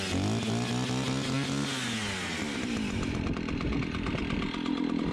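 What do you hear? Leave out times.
Old two-stroke chainsaw running on stale fuel, started with the choke off.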